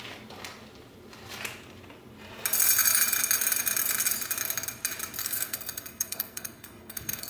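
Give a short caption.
Whole coffee beans poured from a plastic bag into a dosing cup.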